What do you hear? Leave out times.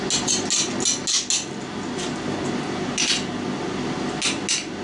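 Metal utensil scraping and clicking against a metal garlic press as crushed garlic is pressed out and scraped off.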